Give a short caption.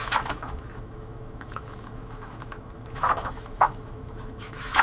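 Pages of a paper instruction booklet being turned by hand: a string of short, faint paper rustles and flicks.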